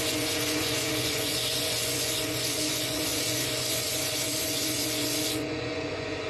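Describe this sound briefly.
Wood lathe running with a steady motor hum, under a continuous rubbing hiss of the spinning wooden workpiece being worked. The hiss thins out briefly a few times.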